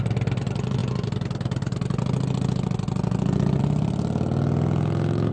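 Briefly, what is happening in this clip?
Motor vehicle engine running throughout, with rapid firing pulses.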